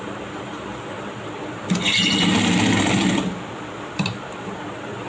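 Domestic sewing machine running in one short burst of about a second and a half, stitching a folded kameez hem. A light click comes shortly before the burst and another about a second after it.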